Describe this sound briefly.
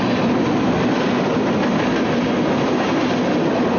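Freight train of covered grain hopper cars rolling past at close range: a loud, steady clatter of steel wheels over the rail joints, with a steady droning tone underneath.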